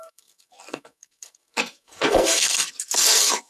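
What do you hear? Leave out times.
Screwdriver prying up the crimped metal clips on a radiator's header to free the plastic tank.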